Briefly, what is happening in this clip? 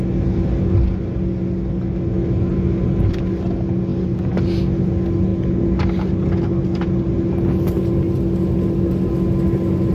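Airliner cabin noise during taxi.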